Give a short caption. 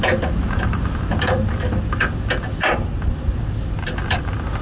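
Metal wrenches clicking and knocking against the fuel-filter line nuts as they are loosened: scattered sharp metallic clicks at uneven spacing over a steady low rumble.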